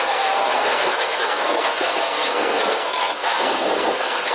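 Rally car engine running hard under load, heard inside the cabin over loud tyre and gravel noise from the stage surface; the gearbox shifts down from third to second partway through.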